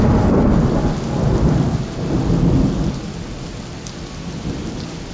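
Thunder rumbling, loudest at the start and rolling away over a few seconds, over a steady hiss of rain.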